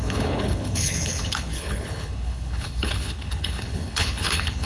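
Light clicks and handling noises of small electrical parts: a wired inline fuse holder, then the perforated metal case of a 12 V 5 A switching power supply, with two sharper clicks a little after four seconds in, over a low steady hum.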